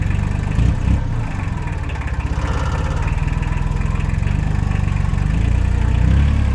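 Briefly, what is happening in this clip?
Several sharp metal knocks as a heavy forged wrench is used as a hammer on the loader's pallet forks.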